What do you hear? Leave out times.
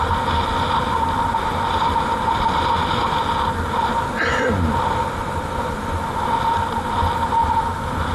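Bicycle rolling along a paved street.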